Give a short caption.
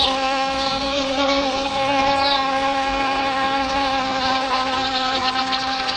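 Long-tongued hoverfly hovering, its wings making a steady, even buzz.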